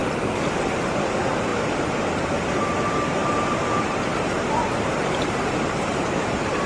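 Shallow mountain river rushing steadily over rocks.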